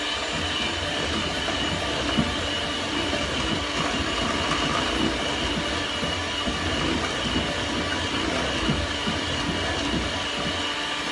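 Electric hand mixer running at a steady speed, its beaters whisking an egg-yolk mixture in a stainless steel bowl. It is switched off at the very end and winds down.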